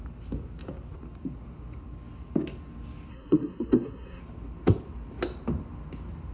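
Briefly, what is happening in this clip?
Scattered clicks and light knocks of hands working plastic bulb sockets and wiring into a 1986 Pontiac Trans Am's tail lamp housing.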